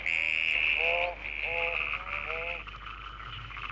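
Frogs calling in chorus: a loud trill that fades after about a second and a half, over short rising croaks repeated every half second or so that stop about two and a half seconds in.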